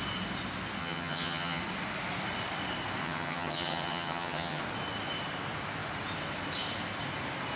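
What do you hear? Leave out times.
Outdoor ambience.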